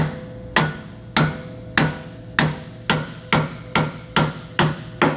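A hammer striking a steel leaf-spring hanger on a trailer frame, about a dozen sharp blows coming a little faster in the second half, with a faint metallic ring between them. The blows are spreading the hanger apart so a 2-inch spacer will fit.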